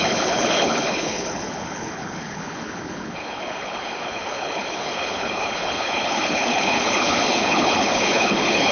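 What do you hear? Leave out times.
London Underground 1992 tube stock trains.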